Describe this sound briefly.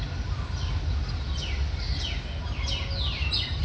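Small birds chirping over and over in short quick falling notes.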